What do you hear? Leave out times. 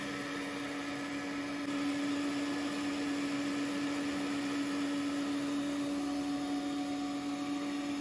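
Stand mixer running steadily, its motor holding one even pitch as the whisk beats eggs and sugar.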